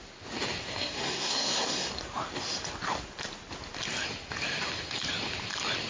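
A child chewing a bite-size chocolate-cream-filled biscuit close to the microphone: faint, soft, irregular chewing with a few sharp little clicks in the second half.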